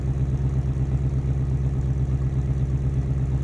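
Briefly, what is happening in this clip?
Ford Mustang GT's 5.0 L Coyote V8 idling steadily through an MBRP aftermarket exhaust.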